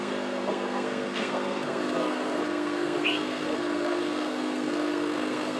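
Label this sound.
engine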